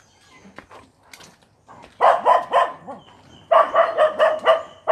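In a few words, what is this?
dog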